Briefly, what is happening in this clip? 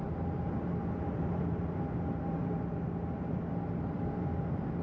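Steady drone of a Bombardier Q400's turboprop engines and propellers heard inside the passenger cabin during the descent.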